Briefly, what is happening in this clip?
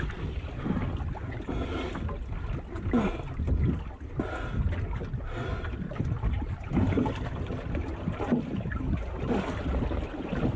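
Wind buffeting the microphone and water sloshing and splashing around a capsized wooden Goat Island Skiff, with irregular knocks from the hull and rigging as it lies on its side in the waves.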